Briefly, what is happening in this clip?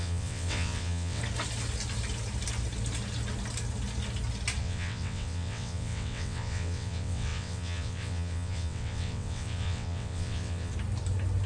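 Fish pieces deep-frying in a pot of hot oil: a steady sizzle with scattered crackles and pops of spattering oil.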